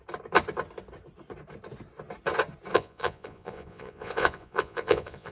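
Irregular clicks, knocks and rattles of hands handling a freshly unbolted seatbelt pretensioner and the plastic pillar trim around it, the sharpest knock about half a second in.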